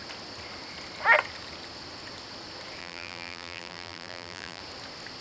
Green House Hostel, Puli Township - Early morning
Frogs chirping, at the Hostel, Early morning
Zoom H2n MS+XY
3 September 2015, 04:33